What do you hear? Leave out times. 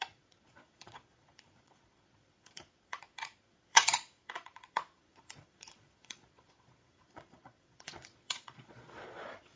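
Irregular clicks and taps of hard plastic and metal as a hex screwdriver tightens the tensioner bolts and hands move the 3D printed tracks.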